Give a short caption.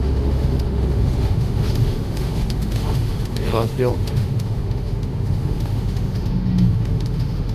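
Steady low drone of a car's engine and tyres on the road, heard from inside the cabin while driving.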